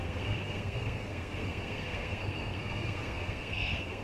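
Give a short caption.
Wind buffeting the microphone and water rushing past a hydrofoil kiteboard under way.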